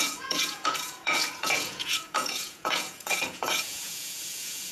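Wooden spatula stirring a tempering of dried red chilli, urad dal, mustard seeds and cumin in hot oil in an aluminium kadai: a quick, uneven series of scrapes and knocks against the pan, stopping about three and a half seconds in, leaving a steady soft sizzle of the oil.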